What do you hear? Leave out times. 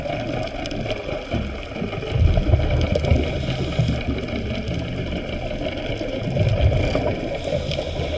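Underwater sound picked up by a camera in a waterproof housing.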